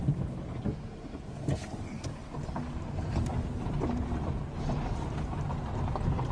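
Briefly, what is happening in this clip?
Dacia Logan engine running at low speed as the car creeps over loose gravel, heard from inside the cabin. Stones click and crunch under the tyres.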